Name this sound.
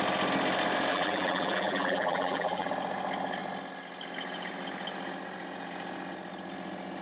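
tractor engine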